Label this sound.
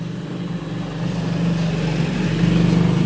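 motor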